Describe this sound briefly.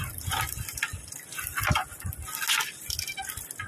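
A wet nylon gill net being hauled by hand over the side of a wooden outrigger boat: scattered clicks, taps and rustles of mesh and hands against the hull, with water dripping off the net.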